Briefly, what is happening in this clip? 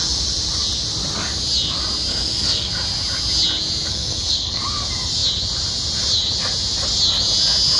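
A steady high-pitched chorus of evening insects with a regular pulsing rhythm. Over it, border collies bark a few times in short single calls while playing.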